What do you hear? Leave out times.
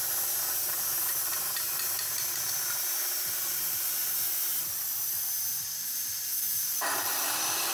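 Maktec abrasive cut-off saw cutting galvanized light-steel profile.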